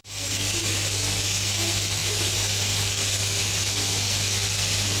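Steady hiss with a low electrical hum underneath, dropping out for an instant just after the start at an edit cut.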